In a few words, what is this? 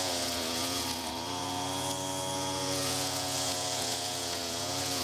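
string trimmer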